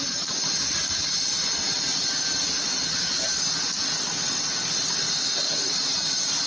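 Steady outdoor background noise in tree canopy: a continuous high hiss over a low rumble, with a few faint clicks.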